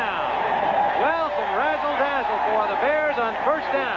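Male television commentators talking over steady crowd noise in a football broadcast.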